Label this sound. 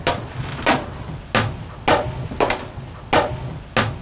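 footsteps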